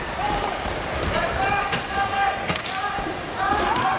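Inline hockey play in an arena: voices shouting and calling across the rink, with sharp clacks of sticks and puck hitting the rink floor.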